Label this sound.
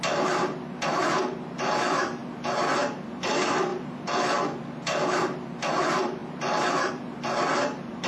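file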